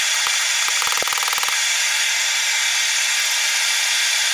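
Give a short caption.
Steady hissing roar of a gas forge burner running.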